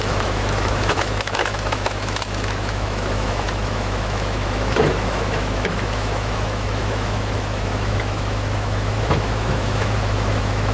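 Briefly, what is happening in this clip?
Compact excavator's diesel engine running steadily while its bucket tears into a beaver dam, with sticks and branches cracking and snapping now and then. Water rushes through the opened dam.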